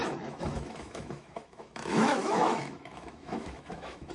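Zipper running around the edge of a moulded hard-shell carrying case as it is pulled open. There are two main pulls: a short one at the start and a longer, louder run about two seconds in.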